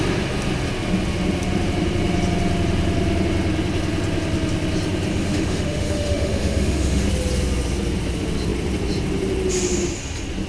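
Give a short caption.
Isuzu Cubic KC-LV280L bus's V8 diesel engine running steadily under way.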